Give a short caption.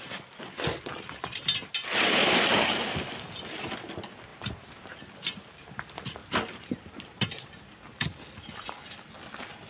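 Scattered clinks and knocks of stones and hand tools on rock during manual sand digging.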